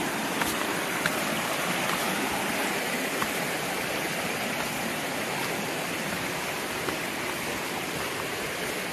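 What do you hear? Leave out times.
Shallow rainforest creek running over rocks.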